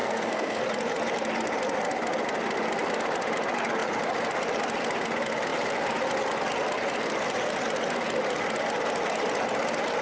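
A 1-inch scale live-steam 0-4-0 switcher locomotive and its riding car running along the track: a loud, steady, unbroken running noise.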